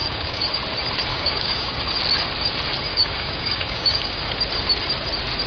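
Open grassland ambience: a steady even hiss with faint, short high ticks scattered throughout.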